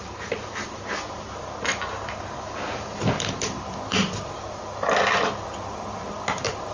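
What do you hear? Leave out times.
K'nex plastic rods and connectors being handled and snapped together: scattered quiet clicks.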